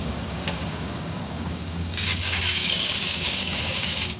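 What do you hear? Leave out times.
Section of car exhaust pipe dragged on cardboard across a concrete floor: two stretches of scraping.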